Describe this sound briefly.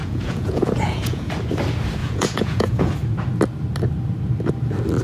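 Handling noise and rustling: scattered sharp clicks and knocks.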